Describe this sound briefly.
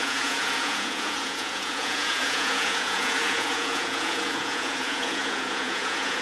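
A steel-framed workbench on furniture sliders being pushed across a concrete floor: a continuous scraping grind.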